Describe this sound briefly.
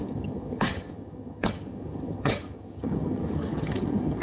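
Dry, dead branches snapping and cracking as they are broken through by hand.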